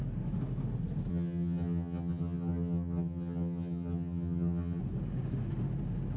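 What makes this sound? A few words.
tractor engine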